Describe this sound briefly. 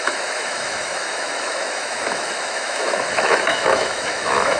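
Outdoor ambience: a steady faint hiss.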